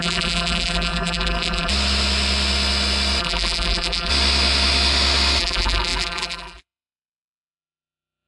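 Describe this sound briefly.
A few faint clicks.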